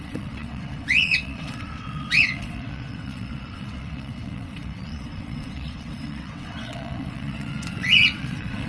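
Peach-faced lovebirds giving three short, sharp calls, each rising in pitch: about a second in, a second later, and near the end. A steady low hum runs underneath.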